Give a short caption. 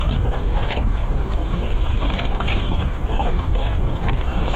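Wild boar rooting and feeding on the ground: faint, irregular crunching and clicking from its snout and jaws, heard through a trail camera's microphone over a steady low hiss.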